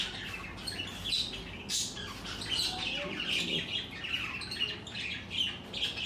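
Small birds chirping, many short high calls overlapping without a break.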